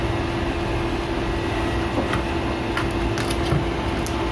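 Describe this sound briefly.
Light clicks and taps from handling a bare laptop motherboard and multimeter probes on a rubber bench mat.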